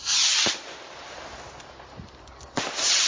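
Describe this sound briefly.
Fireworks going off.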